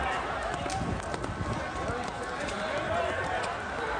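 Footfalls of people running on pavement, a rapid scatter of sharp steps, with indistinct shouting voices of a crowd.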